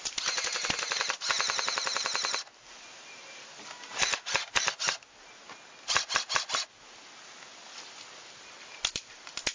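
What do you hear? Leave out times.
Airsoft gunfire. A few single shots come first.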